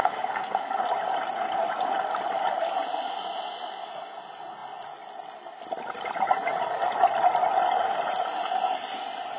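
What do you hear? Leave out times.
Scuba diver breathing through a regulator underwater: a hiss on each breath in and a gurgling rush of exhaled bubbles on each breath out, several slow breaths in a row.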